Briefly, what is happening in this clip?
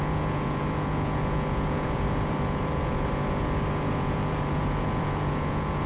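Battery-electric motor and propeller of an FPV model plane running steadily in flight, heard from on board: a loud, constant drone with a steady low hum and a higher whine over rushing air.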